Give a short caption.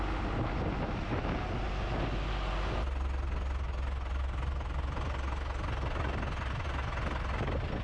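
Vehicle engine running steadily under way.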